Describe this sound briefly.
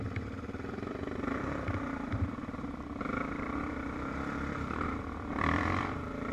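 Dirt bike engine running under varying throttle as it is ridden up a rough trail, revving up and down repeatedly.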